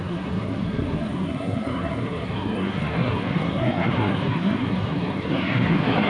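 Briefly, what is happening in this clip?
Boeing 737 airliner's twin jet engines at takeoff thrust during the takeoff roll.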